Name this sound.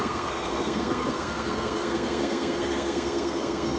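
diesel engine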